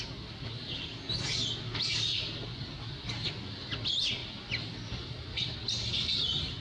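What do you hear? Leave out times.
Birds chirping in short, high, scattered calls that come in little clusters, over a steady low hum.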